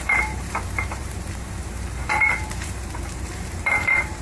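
Wooden spoon stirring diced onion in a hot frying pan, knocking against the pan in three short ringing clinks, over a light sizzle of frying.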